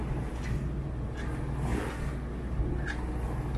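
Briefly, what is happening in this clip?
A sailing yacht's engine runs steadily under way as a low, even drone, with the wash of the hull through the waves over it.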